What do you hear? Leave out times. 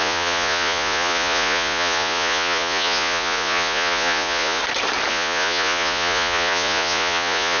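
Steady rain falling on puddled water and the ground around it, with the odd louder single drop ticking close by.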